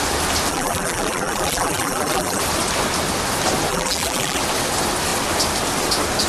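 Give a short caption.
Steady rain falling: an even hiss with scattered sharper drop ticks.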